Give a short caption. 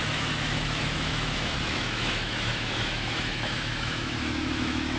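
Car wash spray wand rinsing water over a Jeep's open engine bay and front end.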